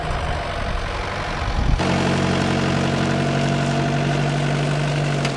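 Pickup truck engine running: a rough low rumble that switches abruptly about one and a half seconds in to a steady, even hum as the truck drives off.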